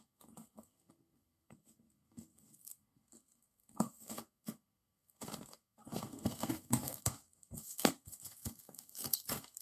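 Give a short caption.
Scissor blade slitting and ripping the packing tape and cardboard seams of a parcel, with the cut tape torn back, in irregular bursts of scraping and tearing.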